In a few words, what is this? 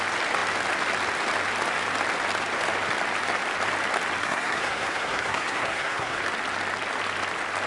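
applause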